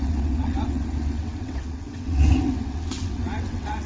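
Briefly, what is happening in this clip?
Lifted Chevy S-10 rock crawler's engine running under load as the truck climbs a rock ledge.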